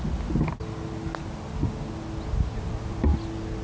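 Golf iron striking a ball on a short chip shot: a brief click, the louder of one and a half, about two and a half seconds in, after a lighter click earlier. A faint steady hum runs underneath.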